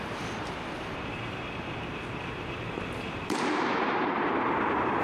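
A baseball smacks into a catcher's leather mitt once, about three and a half seconds in, with a long echo in the gymnasium, over a steady background hiss.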